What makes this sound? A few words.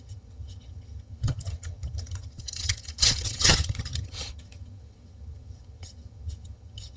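trading cards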